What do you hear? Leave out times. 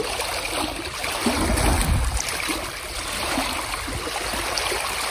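Shallow seawater washing and trickling over shoreline rocks, a steady wash with a couple of low rumbles.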